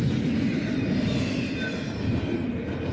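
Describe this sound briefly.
Double-stack container well cars of a BNSF intermodal freight train rolling past at speed: a steady, loud rumble of steel wheels on the rails.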